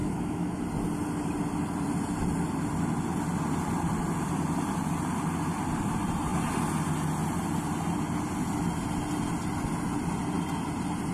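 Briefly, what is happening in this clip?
Tracked combine harvester running steadily while it cuts ripe paddy.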